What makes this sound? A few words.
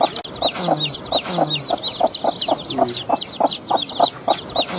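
chicken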